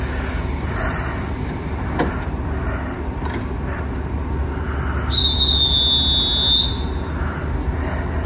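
A station departure signal sounds once as a high, steady tone for about a second and a half, past the middle, over a low steady hum from the electric train standing at the platform. A single sharp click comes about two seconds in.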